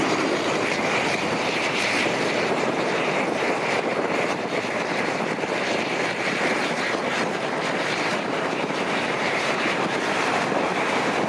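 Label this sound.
turboprop aircraft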